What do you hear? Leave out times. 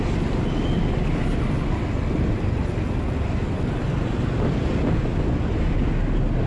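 Riding on a Honda BeAT scooter through heavy truck traffic: a steady roar of wind, road and engine noise.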